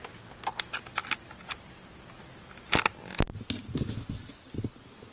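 Handling noise of a Canon M50 camera body, heard through its own built-in mic, while an external mic's cord is plugged into its mic jack: a few light clicks, then two sharp clicks about two and a half seconds in, followed by low rubbing and bumps.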